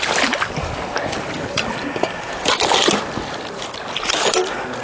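River water lapping and trickling against a gravel bank, with faint distant voices and a single sharp click about four and a half seconds in.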